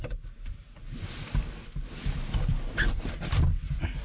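Handling noises inside a pickup's camper shell as a person moves around on a sleeping pad and reaches for gear: irregular rustling, bumps and a few sharp knocks about three seconds in.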